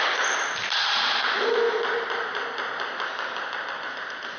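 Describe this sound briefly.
Table tennis rallies: the ball clicks sharply off the bats and the table in quick back-and-forth succession. Several points are played, with short pauses between the rallies.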